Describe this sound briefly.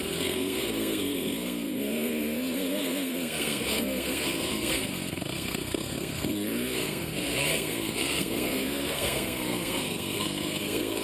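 Honda CRF250 four-stroke single-cylinder motocross engine at race speed, heard from a camera mounted on the bike.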